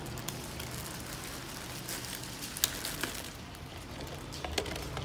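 Scattered light clicks and taps of plastic cups and utensils being handled on a table, over a steady low background hum; the sharpest click comes about three seconds in.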